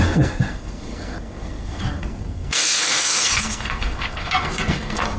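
Compressed air hissing out of a tubeless tire's open valve stem, its valve core removed, in one short loud hiss about two and a half seconds in. A few light clicks from handling the wheel and valve come before and after.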